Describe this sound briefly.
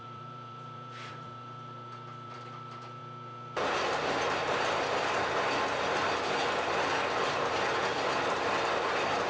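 Large engine lathe boring out the brazed bore of a cast-iron transmission housing.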